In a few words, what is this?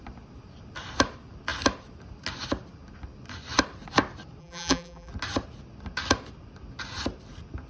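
knife chopping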